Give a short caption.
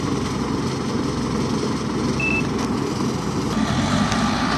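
Engines of farm machinery in a muddy rice paddy running steadily, as tractors get ready to pull out a stuck combine harvester.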